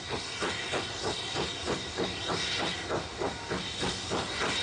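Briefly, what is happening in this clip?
Steam locomotive 70000 Britannia, a BR Standard Class 7 two-cylinder Pacific, working a train as it approaches and growing steadily louder.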